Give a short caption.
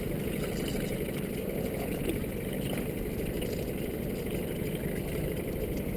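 Boat motor idling with a steady, even low drone.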